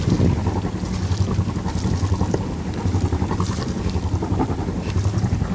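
Wind buffeting the microphone aboard a boat underway at sea, over a low steady hum that fits the camera boat's engine, with a few brief splashes.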